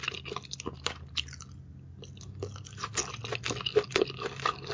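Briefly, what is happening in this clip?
Someone eating spicy sauced shellfish.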